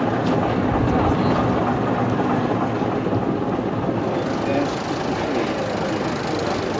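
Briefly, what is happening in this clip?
Diesel engine of a vintage half-cab double-decker bus running as the bus pulls slowly past at close range, with people talking nearby.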